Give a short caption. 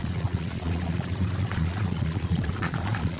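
Small waves lapping against a stony riverbank: a steady, low rush of water, with a couple of faint clicks.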